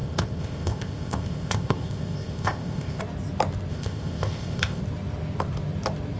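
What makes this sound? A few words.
slime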